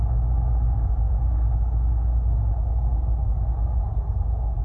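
Loud, steady deep rumble from an artificial volcano show's sound system as the eruption sequence begins.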